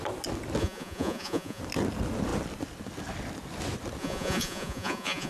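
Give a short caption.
Limes being pressed in a hand-held metal lime squeezer, with scattered sharp clicks and handling noise from the press and fruit.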